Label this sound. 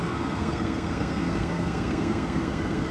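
truck engine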